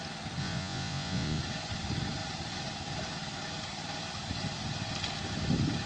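Small engine of a walk-behind rice transplanter running steadily while the machine plants seedlings in a flooded paddy.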